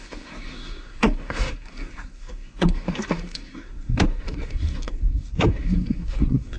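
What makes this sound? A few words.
knocking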